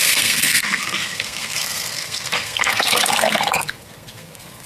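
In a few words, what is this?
pouring liquid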